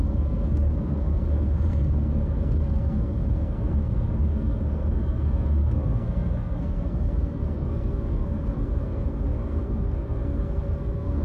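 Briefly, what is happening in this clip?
Road noise inside a moving car's cabin: a steady low rumble of tyres and engine on the bridge roadway.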